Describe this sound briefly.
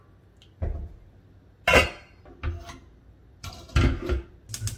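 Metal pots clanking on a gas stove's grates.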